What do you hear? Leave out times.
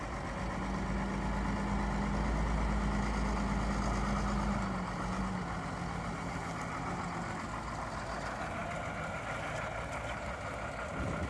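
The diesel engine of a 2001 Freightliner single-axle truck running at idle.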